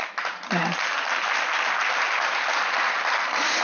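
Audience applauding: scattered claps at first, filling into steady, dense applause about a second in.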